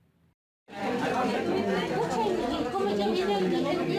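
About a second of near silence, then many women's voices chattering at once in a large room, starting suddenly and carrying on to the end.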